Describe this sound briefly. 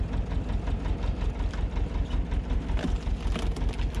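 Tractor engine running steadily at an even pulse, driving a screw-cone log splitter as the cone bores into a large log round. Several sharp cracks of the wood splitting apart come through.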